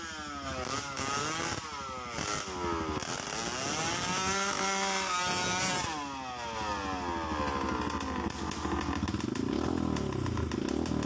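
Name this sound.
dirt bike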